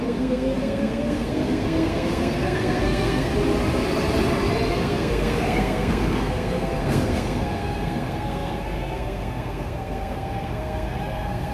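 Stockholm metro C14/C15 train accelerating away from the platform: its motor whine rises steadily in pitch over the rumble of the wheels, then levels off and fades as the train goes into the tunnel, with a single clack about six and a half seconds in.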